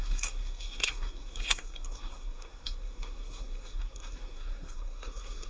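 Close-up chewing of roti and Maggi noodles: irregular soft clicks and crackles, thickest about a half to one and a half seconds in, over a steady low hum.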